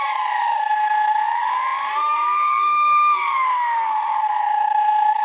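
Swiss civil-defence sirens sounding the 'general alarm' test signal: a steady wail that rises and falls about once every four seconds. Several sirens across the city overlap at different pitches.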